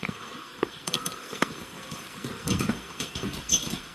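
Scattered light clicks and knocks of footsteps and a plastic strip curtain brushing past as someone walks through a doorway into a small wooden hut.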